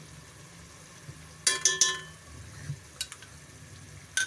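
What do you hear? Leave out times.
Ground paste frying in hot oil in a steel pot, sizzling with scattered crackles and pops while a wooden spoon stirs.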